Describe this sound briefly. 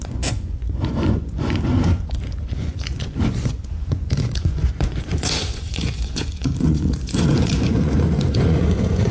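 Scissor point dragged along clear plastic packing tape on a cardboard box, slitting the tape open: irregular scraping and tearing with many sharp taps and clicks on the cardboard.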